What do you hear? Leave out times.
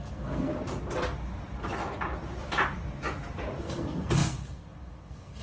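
Kitchen handling sounds.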